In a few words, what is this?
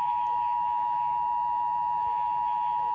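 EAS attention tone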